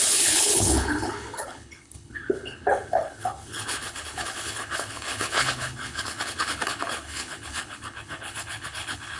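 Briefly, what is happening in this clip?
A Merkur Futur safety razor scraping through lathered stubble in short, regular strokes.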